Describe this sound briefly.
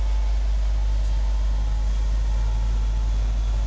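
Class 67 diesel-electric locomotive's two-stroke EMD V12 engine working as it pulls a train away, a deep steady drone.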